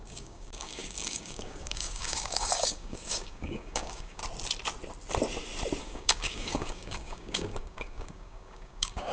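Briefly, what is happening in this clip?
Close-up eating sounds: wet squishing of crab meat being squeezed and rice being mixed, a few sharp clicks.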